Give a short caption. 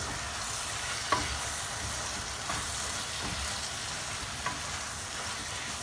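Okra and tomato-spice sauce sizzling in a frying pan as a wooden spatula stirs and scrapes through it, with a few light knocks of the spatula on the pan.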